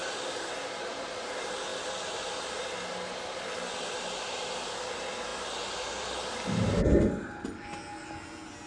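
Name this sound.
hair dryer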